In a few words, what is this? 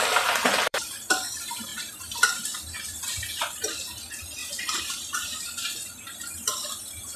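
wok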